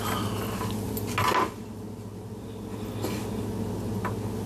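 Light metallic clinks and taps of small lure hardware, wire and spinner blades, being handled on a wooden table, with one louder clink about one and a half seconds in.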